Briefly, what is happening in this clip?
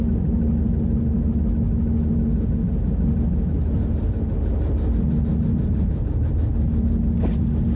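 Road noise inside a car driving on a snow-covered highway: a steady low rumble of tyres and engine with a constant hum.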